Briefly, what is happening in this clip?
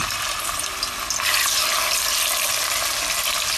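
Jerk-seasoned blue jackfish steaks deep frying in hot oil in a pot.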